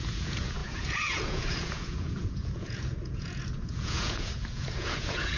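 Spinning reel being cranked to bring in a hooked carp, in uneven stretches of scratchy mechanical noise.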